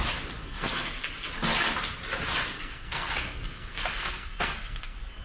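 Footsteps walking slowly along a basement floor, about one step every three-quarters of a second. A faint high steady tone comes in near the end.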